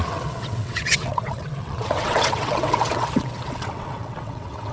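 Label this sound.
waves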